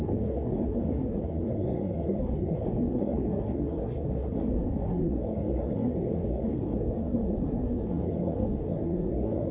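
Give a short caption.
Steady cabin noise of an Airbus A320neo climbing out after takeoff, heard from a window seat beside its Pratt & Whitney PW1100G geared turbofan. A deep, even noise with a faint steady whine above it.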